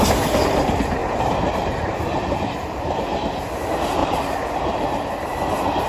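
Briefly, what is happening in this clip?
LMS Black 5 two-cylinder 4-6-0 steam locomotive running through at speed.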